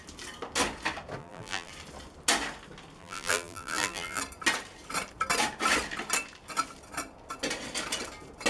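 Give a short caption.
A metal shovel digging into and scraping through a heap of crushed rock and gravel, with irregular clinks and knocks as the blade strikes stones.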